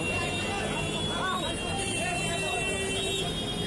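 Busy street ambience: people talking close by over the steady rumble of passing traffic.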